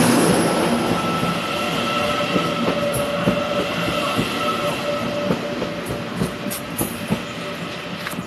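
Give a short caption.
Taiwan Railway TEMU2000 Puyuma tilting electric multiple unit moving slowly past close by.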